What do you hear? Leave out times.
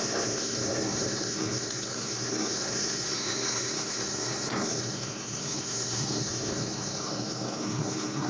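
Split chicken breasts sizzling on grill grates: a steady high hiss with a handful of sharp pops or clicks scattered through.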